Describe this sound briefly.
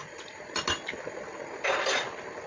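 Chicken and red onion sizzling in a frying pan on a gas hob while being stirred with a wooden spatula, with small scraping clicks throughout.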